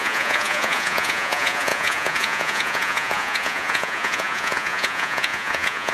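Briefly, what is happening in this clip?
Large theatre audience applauding steadily, with individual claps close to the microphone standing out sharply from the mass.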